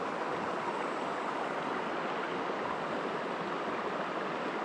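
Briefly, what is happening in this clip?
River water rushing steadily past over rocks.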